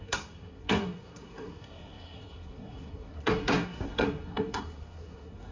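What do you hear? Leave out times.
A steel spoon clinking and scraping on a dosa pan while spreading egg over a dosa: irregular sharp clicks and knocks, scattered through.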